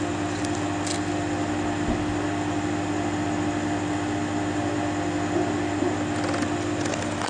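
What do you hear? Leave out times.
Steady low mains hum from a powered-up valve RF signal generator, with a few faint clicks.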